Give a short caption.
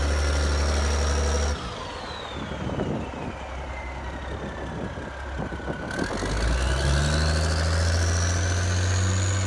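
Diesel engine of a Cat/DJB articulated dump truck running at a steady idle.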